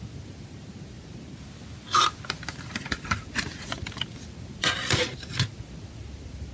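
Plastic CD jewel case clicking and clacking as it is handled and opened: a scatter of light clicks from about two seconds in, then three sharp clacks around five seconds in.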